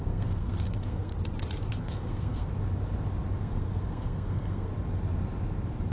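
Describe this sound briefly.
Steady drone of a car driving at road speed, heard inside the cabin: low engine and tyre noise.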